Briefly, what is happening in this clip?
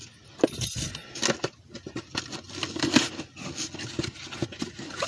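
A package being pulled open by hand: an irregular run of crinkling, rustling and scraping of its wrapping.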